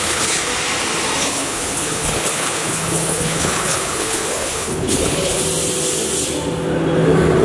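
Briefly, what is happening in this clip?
Steady hiss of compressed air in a silicone rubber moulding shop, over a low, steady machine hum from the compression-moulding press.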